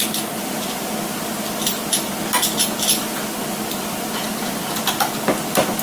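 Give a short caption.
Small parts and tools of an RC truck kit clicking and tapping against each other as pieces are fitted and lined up: a dozen or so scattered light clicks over a faint steady hum.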